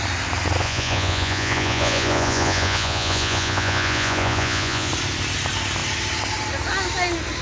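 Motorcycles riding past on a road, a steady low engine drone.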